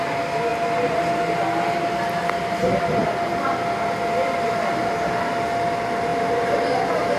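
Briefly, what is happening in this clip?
Seoul Subway Line 9 train heard from inside the passenger car as it pulls out of the station and runs into the tunnel.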